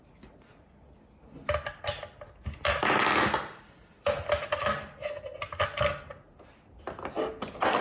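Hard plastic trimmer attachments and a plastic storage stand being handled, with clicks and knocks of plastic on plastic. A longer scraping rustle comes about three seconds in, then a run of small rattling clicks.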